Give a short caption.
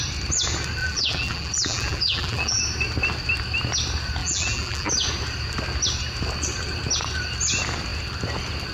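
Morning birdsong.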